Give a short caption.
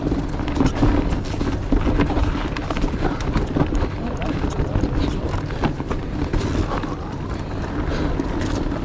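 Electric mountain bike ridden over rocky, leaf-strewn singletrack: tyres crunching over leaves and stones, and the bike rattling and clicking over the rocks, with a steady low hum through most of it.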